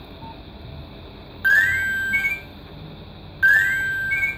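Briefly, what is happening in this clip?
Nokia 1600 mobile phone's speaker playing an alert-tone preview.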